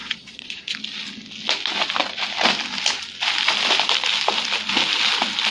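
Plastic bag crinkling and crackling as it is handled and unwrapped by hand. It is sparse crackles at first and becomes steadier, denser crinkling a little past halfway.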